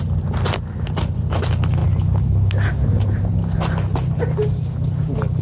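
A half-cut car's engine running steadily at low revs, with footsteps of people walking alongside, about two steps a second.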